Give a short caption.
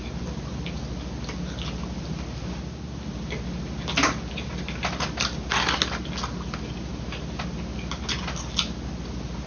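A person eating fried chicken wings close to the microphone.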